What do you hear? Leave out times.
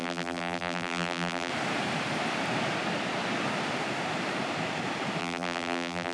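Steady noise of heavy ocean surf, large waves breaking and foaming, with wind on the microphone.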